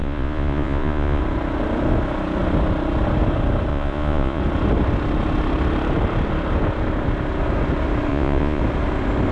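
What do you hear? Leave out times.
A vehicle's engine running steadily while driving, over a heavy rumble of road and wind noise; its pitch drifts slightly up and down with the speed.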